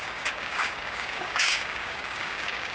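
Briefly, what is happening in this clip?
Sharp metal clicks and clacks as the tubular legs of a folding steel-mesh camp table are handled and fitted into its frame.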